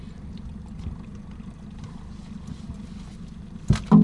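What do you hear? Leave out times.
Several sharp knocks and thuds on the aluminium boat while an angler plays a hooked fish on a bent spinning rod.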